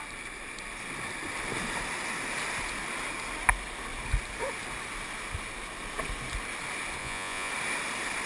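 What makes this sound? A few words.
river rapids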